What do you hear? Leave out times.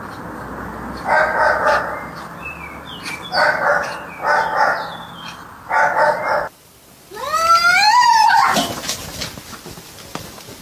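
Domestic cats fighting.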